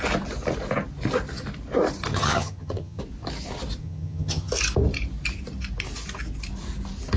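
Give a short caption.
Cardboard tablet box being handled and turned over: a run of soft scrapes, rubs and taps on the card.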